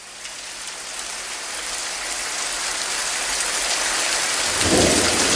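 Rain fading in from silence about half a second in and growing steadily louder, with low rolls of thunder in the last second and a half: a rainstorm recording that opens the backing track.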